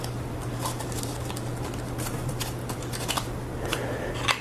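Small cardboard box and foam packing being handled and pushed back together: scattered light scrapes and clicks over a steady low hum.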